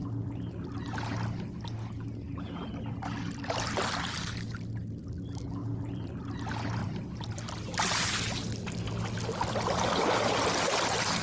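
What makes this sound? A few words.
waves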